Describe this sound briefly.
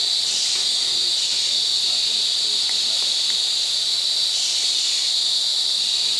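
Steady, high-pitched chorus of rainforest insects, an unbroken shrill drone that holds at an even level.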